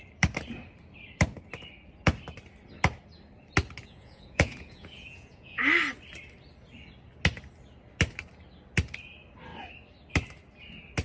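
A claw hammer striking a rock-hard frozen plastic water bottle again and again, about a dozen sharp blows a little under a second apart, with a pause near the middle. A short call sounds during the pause, and birds chirp faintly.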